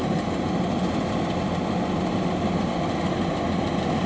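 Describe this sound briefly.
Kubota DC-105X rice combine harvester running steadily as it cuts through standing rice: a continuous loud diesel engine and machinery din.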